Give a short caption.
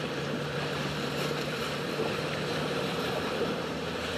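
Mercury outboard motor pushing a small Boston Whaler through choppy inlet water.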